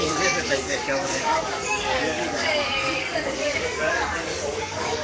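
Indistinct chatter of several people talking, with the words unclear.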